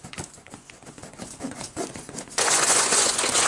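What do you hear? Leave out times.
Packing paper being crumpled and pulled out of an opened cardboard shipping box.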